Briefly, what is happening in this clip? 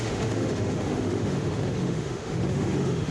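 A vehicle engine running on the move, its pitch rising and falling with changes in speed, over a steady rush of road or wind noise.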